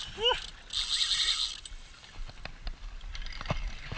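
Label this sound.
fishing reel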